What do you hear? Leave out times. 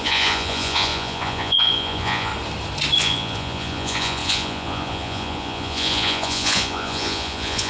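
Plastic wrap being peeled and pulled off a foam tray of raw chicken drumsticks, crinkling and crackling in short, irregular spells.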